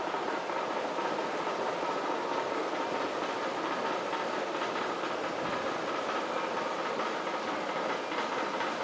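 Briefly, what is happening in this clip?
Machinery of a pasteurization line for pouch-packed pickled vegetables running steadily: conveyors and stainless tanks making a continuous din, with a couple of faint steady whining tones over it.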